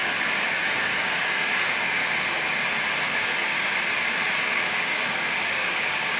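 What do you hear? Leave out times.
Jet engines of a Boeing 787 airliner at taxi power.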